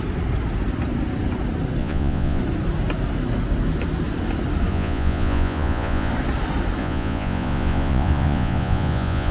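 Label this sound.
road traffic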